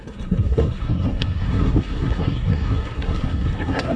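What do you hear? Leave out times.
Steady wind buffeting the microphone, with water rushing along the hull of a small wooden sailing dinghy under way.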